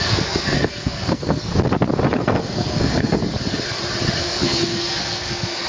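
Jet blast from a McDonnell Douglas MD-11F's three jet engines, heard from behind the aircraft as a loud rushing roar, with the blast gusting on the microphone. A steady hum joins in about three and a half seconds in.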